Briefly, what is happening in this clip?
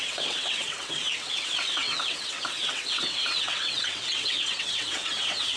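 A flock of young joper chickens calling continuously.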